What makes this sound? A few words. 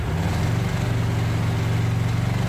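motorcycle engine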